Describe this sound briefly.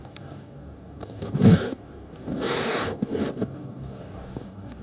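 Cardboard box being handled and turned.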